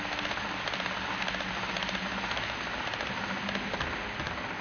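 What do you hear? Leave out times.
Model coal train's hopper cars rolling past on model track: a steady, dense rattle of small wheels on rail, like rain.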